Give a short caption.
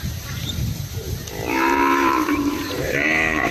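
Young Brahman-type cattle bawling.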